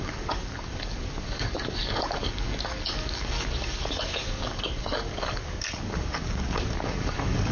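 Close-miked chewing of a mouthful of beef meatballs (bakso) in chili broth: wet mouth sounds with frequent small clicks and smacks.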